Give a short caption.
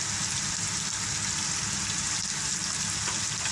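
Chopped onions sizzling steadily as they fry in hot oil in a nonstick pan, with a few light clicks and scrapes of the spatula stirring them.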